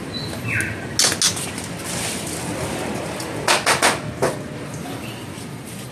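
Sharp clicks and light rattles from a wire bird cage and its fittings: a pair about a second in and a quick cluster of several around three and a half seconds in. Two short falling notes come near the start.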